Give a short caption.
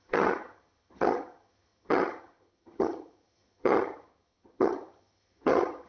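Footsteps climbing hollow wooden stairs.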